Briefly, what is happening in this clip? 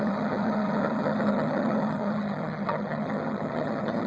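Tracked hydraulic log loader's diesel engine running steadily as the grapple lifts and swings logs, its pitch wavering slightly with the hydraulic load.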